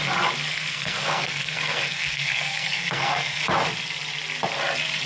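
Fried rice with soy sauce sizzling in a frying pan as it is stirred. A utensil scrapes the pan in a handful of irregular strokes, the loudest about three and a half seconds in, over a steady low hum.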